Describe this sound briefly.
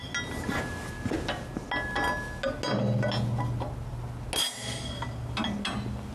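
Steel parts of a John Deere 50 series drill opener clinking and knocking against each other as the coil spring and firming wheel arm are worked onto the pivot pin by hand. The sound is irregular metallic clinks and taps, some ringing briefly, over a steady low hum.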